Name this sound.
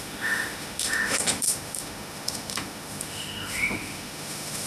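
tape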